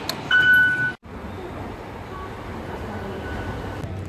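MRT fare-gate card reader giving one short, high beep as a stored-value transit card is tapped on it, just after a light click of the card. After a sudden cut, steady low background rumble.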